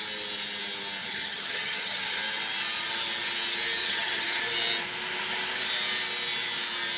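Steady, harsh rasping noise with no rhythm, from a tool working the red roofing sheets being laid out on the gravel, briefly dipping about five seconds in.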